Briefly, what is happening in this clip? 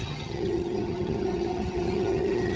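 Engine-driven concreting machinery running steadily with a high whine over a lower hum.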